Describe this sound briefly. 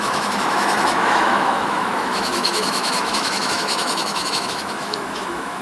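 Graphite pencil scratching on paper in quick back-and-forth strokes, shading in a drawing.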